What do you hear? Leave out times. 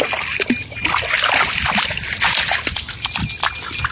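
A dog splashing and sloshing through shallow pond water.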